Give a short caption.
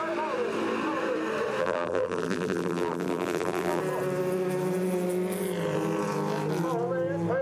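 Several bilcross stock cars racing on a gravel track, their engines held at high revs, rising and falling in pitch as they accelerate and lift.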